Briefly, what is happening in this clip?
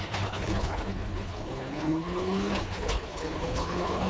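Mitsubishi Lancer Evolution IX rally car's turbocharged two-litre four-cylinder engine heard from inside the cabin.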